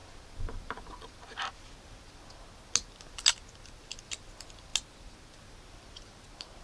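Plastic Lego bricks clicking and scraping as they are handled and pressed together, about a dozen short sharp clicks with a brief scrape, loudest about halfway through.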